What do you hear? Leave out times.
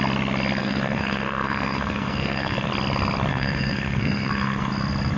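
Continental A-65 four-cylinder air-cooled engine and propeller of a light homebuilt airplane flying overhead.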